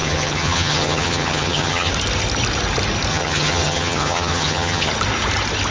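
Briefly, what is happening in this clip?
Steady outdoor background noise: an even rushing hiss over a low rumble.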